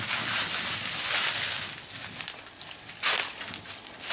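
Plastic carrier bag rustling and crinkling as it is handled, with two sharp crackles about a second apart past the middle.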